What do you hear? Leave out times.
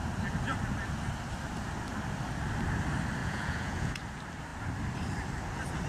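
Steady low outdoor rumble and hiss.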